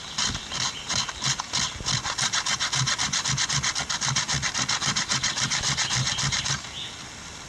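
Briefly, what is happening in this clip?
A knife blade scraping birch bark into fine tinder, in quick repeated strokes. A few scattered light scrapes come first.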